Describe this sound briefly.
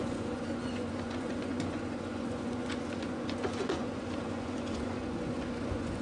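A steady low hum runs throughout. Over it come a few sharp metal clicks of barbecue tongs against the grate of a small charcoal kettle grill.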